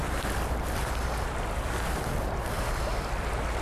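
Shallow, fast-running stream rushing over rocks in a steady wash of water, with a low rumble of wind on the microphone.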